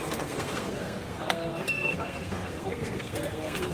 London Borough of Camden, Greater London, Vereinigtes Königreich - King's Cross St. Pancras tube station, Western ticket hall - Automatic barriers
King's Cross St. Pancras tube station, Western ticket hall - Automatic barriers. People checking in: signals, chatter, steps, mechanical sounds from card readers and barriers.
[Hi-MD-recorder Sony MZ-NH900 with external microphone Beyerdynamic MCE 82]